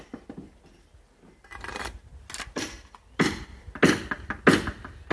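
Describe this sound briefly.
Steel mason's trowel scraping mortar from a bucket and onto hollow ceramic bricks, in a run of short scrapes and knocks.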